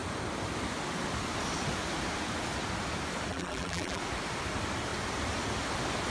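Fast mountain river rushing over boulders, a steady even noise.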